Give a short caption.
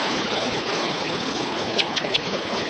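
Steady wash of sea surf breaking on a sandy beach.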